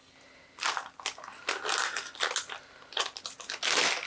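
Clear plastic zip-top bag crinkling in short irregular rustles as hands open it and handle the plants inside. The rustling starts about a second in and is loudest near the end.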